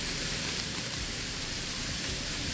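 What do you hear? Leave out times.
Diced bacon and a heap of freshly added chopped onions frying on a flat-top griddle: a steady sizzle.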